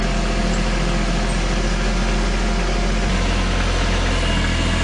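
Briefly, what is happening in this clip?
A diesel engine running with a steady, low drone.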